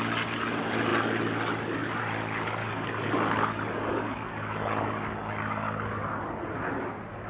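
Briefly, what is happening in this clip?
An F/A-18A Hornet's twin jet engines and a CAC CA-17 Mustang's Merlin V12 pass together in a formation flypast: a loud jet roar mixed with the piston engine's drone.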